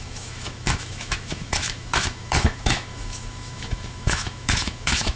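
A deck of oracle cards being shuffled by hand: irregular snaps and taps of the cards, a dozen or so spread unevenly over several seconds.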